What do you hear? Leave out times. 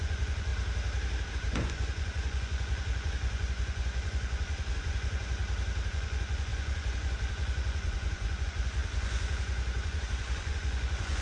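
Suzuki V-Strom DL650's 645 cc V-twin idling steadily while it warms up after a spell of not being started.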